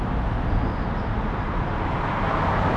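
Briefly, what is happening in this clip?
Steady road traffic, with several vehicles passing one after another, each swelling and fading over a constant low rumble.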